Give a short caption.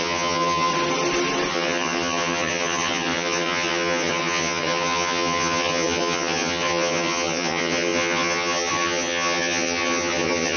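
Auto suction grinder running under load, grinding maize: its 3 HP single-phase motor and blower make a loud, steady rushing whine.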